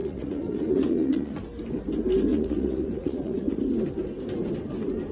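Racing pigeons cooing, several birds at once in a steady, overlapping chorus of low coos, with a few light clicks among them.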